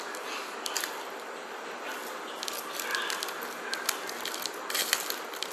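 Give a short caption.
A fork scraping and clicking against an aluminium foil takeaway container as food is scooped from it: scattered short, sharp clicks.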